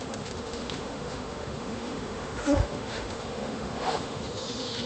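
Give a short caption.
Honey bees buzzing steadily over the open hive's frames, a low, even hum, with a few light knocks.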